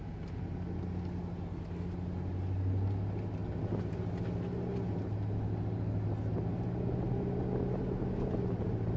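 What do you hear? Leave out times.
Inside the cab of a 2007 Dodge Durango on the move: a steady low engine and road drone.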